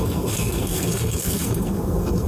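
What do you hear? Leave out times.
A person chewing a mouthful of crab sushi burrito in a soy-paper wrap after a bite, with soft mouth sounds and scattered small clicks and crackles, over a steady low hum.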